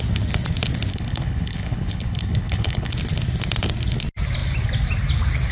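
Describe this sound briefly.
Wood fire crackling and popping under fish grilling on a stick rack.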